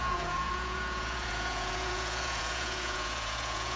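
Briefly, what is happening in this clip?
An engine idling steadily, with a low hum and several steady tones that barely change, and a few short bursts of hiss.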